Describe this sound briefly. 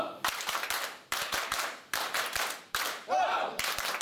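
A group of people clapping together in short rhythmic runs with brief pauses between them.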